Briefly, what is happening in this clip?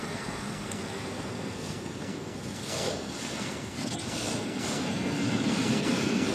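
Freight wagons rolling past close by with a steady rumble and wheel clatter.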